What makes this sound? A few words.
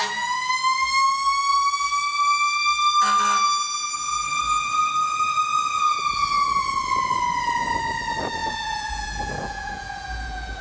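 siren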